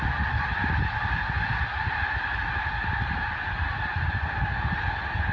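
A huge flock of snow geese calling all at once: a dense, unbroken chorus of honking, over a low, uneven rumble.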